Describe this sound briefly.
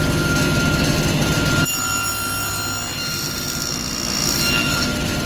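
Table saw running while a tenon cheek is cut in a workpiece held in a tenon jig.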